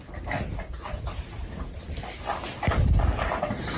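Dalmatians shifting about on a sofa: faint rustles and small clicks, with one soft low thump just under three seconds in.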